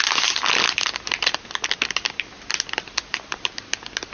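Clear plastic bag crinkling as a squishy toy is handled and squeezed through it. There is a dense run of crackling in the first second or so, which then thins to scattered crackles.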